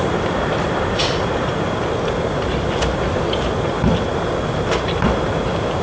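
Hands handling a sheet of kraft paper and a stamp on a cutting mat, over a steady hiss: a few light ticks, then two soft knocks about a second apart in the second half.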